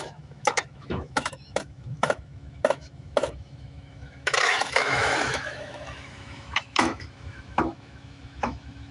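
Skateboard rolling on concrete, its wheels clacking over pavement seams about twice a second, with a louder stretch of rolling noise about halfway and a few more clacks near the end. A steady low hum runs underneath.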